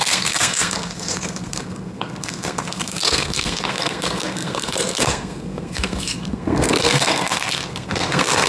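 A LEGO trading-card pack's wrapper being torn open and crinkled by hand, in irregular clusters of short crackles with brief pauses between them.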